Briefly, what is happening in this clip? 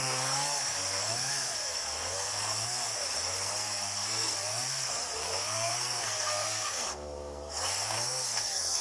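Two-stroke petrol chainsaw sawing through wooden pallet crates, its engine revving up and down again and again as it cuts.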